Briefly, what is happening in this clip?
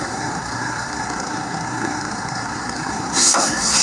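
2005 New Holland LB75B backhoe's four-cylinder diesel engine idling steadily.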